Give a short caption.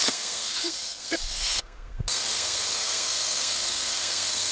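CNC plasma cutting table at work on steel sheet: the plasma torch's hiss of air and arc starts suddenly and loud.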